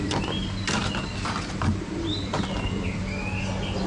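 Small birds chirping in short, gliding calls over a steady low hum, with a few sharp knocks and clicks.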